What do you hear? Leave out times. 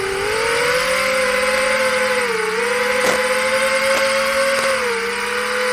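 A 4-inch FPV quadcopter's 1603 2800KV brushless motors and propellers whining in flight, several close pitches rising and falling together with the throttle, over a steady hiss.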